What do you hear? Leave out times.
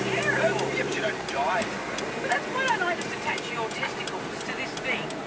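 A voice talking, plausibly from the car radio, heard inside a moving car's cabin over a low engine and road hum, with a fast, even ticking throughout.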